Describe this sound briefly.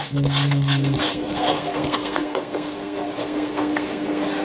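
Hands handling a plastic wobbly-head bath gel bottle and pulling its head cap off: scattered plastic clicks and knocks.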